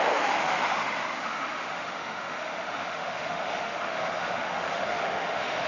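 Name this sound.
train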